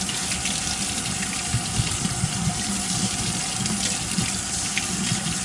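Kitchen faucet running into a sink, the stream splashing over an onion's roots as hands rub rock wool off them under the water.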